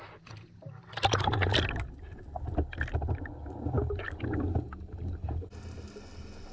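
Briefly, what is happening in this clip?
Sea water sloshing and splashing against an action camera at the surface, with a low rumble.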